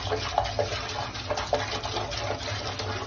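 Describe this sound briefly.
Tap water running into a sink, splashing against a cat's paw held in the stream.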